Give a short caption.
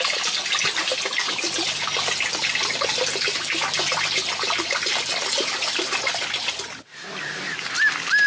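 Steady trickle of running water for most of the stretch.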